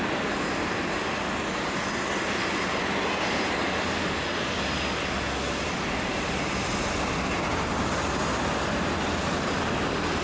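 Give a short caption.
Twin rear-mounted turbofan engines of an Embraer Legacy business jet running at low taxi power: a steady hiss with a faint high whine and a low hum.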